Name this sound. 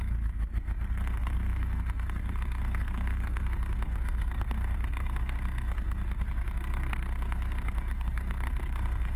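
engine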